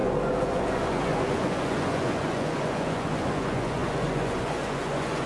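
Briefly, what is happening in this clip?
Steady rush of wind and sea water over a low, steady engine hum.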